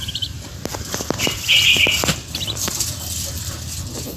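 Rustling and a handful of sharp clicks in a nest of straw and feathers as a Muscovy duck hen and her newly hatched ducklings shift about, with a few faint high peeps from the ducklings.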